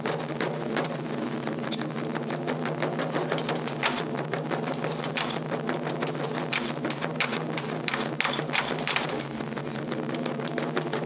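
Taiko ensemble beating nagado-daiko barrel drums with wooden bachi sticks, a dense, continuous run of rapid strokes.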